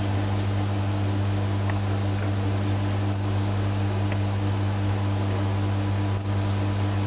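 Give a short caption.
Cricket chirping in a continuous pulsing trill over a steady low electrical hum, with a few soft clicks.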